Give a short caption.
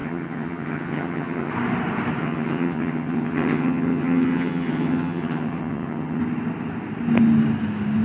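Engines of passing trucks, cars and minivans pulling uphill one after another.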